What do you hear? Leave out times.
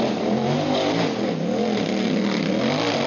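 Racing UTV engine revving hard on a rock course, its pitch swinging up and down over and over as the throttle is worked.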